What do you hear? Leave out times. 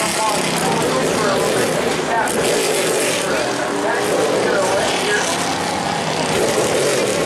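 Tour-Type Modified race cars' engines running and revving at low speed under caution just after a crash, with voices mixed in over them.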